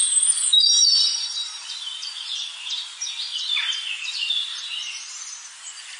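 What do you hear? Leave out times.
Songbirds singing.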